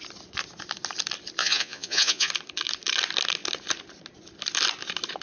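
A Heritage High Number baseball card pack being torn open by hand: the wrapper crinkles and tears in a quick run of crackles, thickest in the middle, with one sharper crack about four and a half seconds in.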